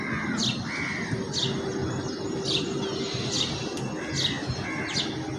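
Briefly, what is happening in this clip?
Small birds chirping.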